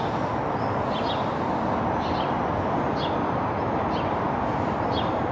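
Steady outdoor background din like distant city traffic, with a small bird chirping short high calls about once a second.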